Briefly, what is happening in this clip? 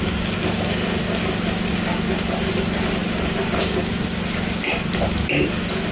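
Wooden spatula stirring onions sautéing in a metal pan.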